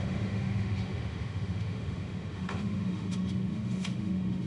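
Steady low machine hum in the background, with a few light clicks and taps from handling a pocket knife and its hinged presentation box. There is a sharp click about two and a half seconds in and a louder one about four seconds in.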